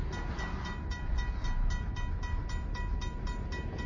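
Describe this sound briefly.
Freight train cars rolling past close by, wheels rumbling and clacking over the rails, while the grade crossing's RACO mechanical bell keeps ringing.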